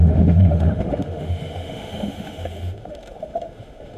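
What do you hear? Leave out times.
Scuba diver breathing through a regulator underwater: a short hiss of inhalation.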